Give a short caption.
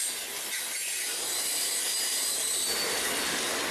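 Freight train of autorack cars rolling past on a curve.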